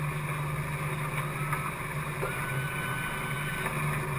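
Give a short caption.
A 50 hp outboard motor drives a small boat along at cruising speed, running steadily under the rush of water and wind.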